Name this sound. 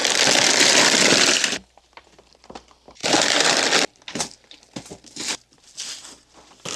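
plastic bag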